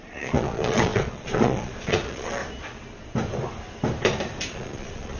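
Wooden paddle stirring and beating thick finger-millet dhido in a steel pot, scraping and slapping against the pot in irregular strokes about twice a second, starting about half a second in.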